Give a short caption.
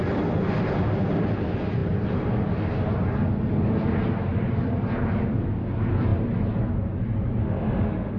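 Jet engines of a Ryanair Boeing 737 climbing away after takeoff: a steady jet noise that slowly fades and grows duller as the aircraft recedes.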